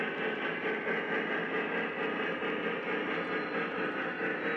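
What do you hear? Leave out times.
O-scale model freight train, led by a Lionel LionMaster Big Boy steam locomotive, rolling past on three-rail track: a steady running rumble of wheels and cars with a quick, even pulsing.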